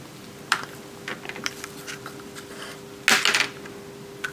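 Light plastic clicks and rattles of a blood-collection needle and vacutainer holder being picked up and handled, with a louder quick cluster of clicks about three and a half seconds in. A faint steady hum sits underneath.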